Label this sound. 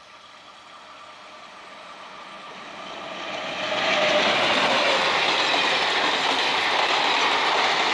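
diesel train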